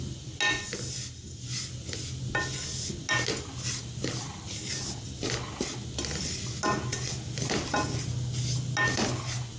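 Wooden spoon stirring semolina roasting in oil in an aluminium saucepan: irregular scrapes and light knocks against the pan's sides and bottom. The stirring is kept up nonstop so the semolina does not burn.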